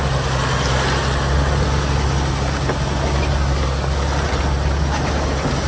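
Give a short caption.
An open-sided Jeep's engine running at low speed as it crawls over a rocky trail, with rough-ground rattle and noise over the steady low hum.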